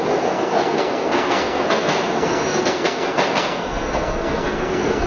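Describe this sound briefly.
R46 subway train running past at speed, with a dense rumble and rapid clacking of wheels over rail joints.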